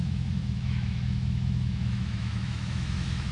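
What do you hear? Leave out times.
Cammed 5.3-litre V8 of a Chevy Silverado running steadily, a deep, even exhaust rumble.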